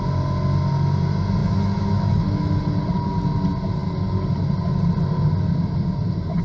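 Corvette GT2 race car's V8 engine running at high revs under load along a straight, heard from inside the cockpit.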